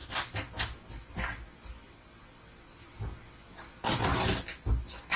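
Clicking and rustling of cardstock being handled and worked on a craft table, in a string of short taps, with a louder rustling cluster about three and a half seconds in.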